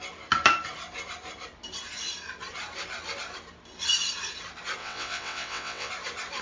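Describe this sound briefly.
A utensil stirring and scraping around the inside of a saucepan, in repeated strokes with short pauses.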